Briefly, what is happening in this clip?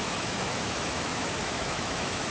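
Heavy rain pouring steadily onto trees and a street, an even hiss.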